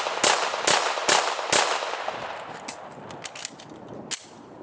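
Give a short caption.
Glock 17L 9mm pistol fired in three strings of about ten shots each, the strings separated by brief pauses for magazine changes. Each shot is sharp and leaves a trailing echo.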